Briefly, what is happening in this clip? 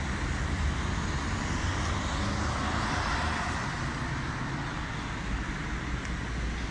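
Road traffic on a city street.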